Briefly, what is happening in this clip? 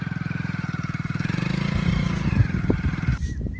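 Small motorcycle engine running steadily as the bike rides off over sand, with an even pulsing note.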